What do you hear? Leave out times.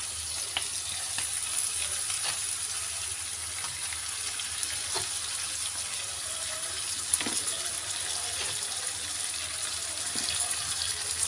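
Chopped bell peppers frying in oil in a pan.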